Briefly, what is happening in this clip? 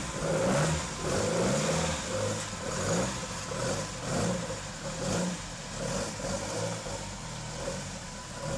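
1965 Alfa Romeo Giulia Sprint GT's 1600 cc twin-cam four-cylinder on twin 45 mm Weber carburettors, still warming up after a cold start, revved in short throttle blips over and over.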